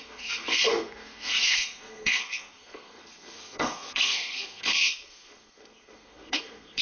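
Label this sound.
wok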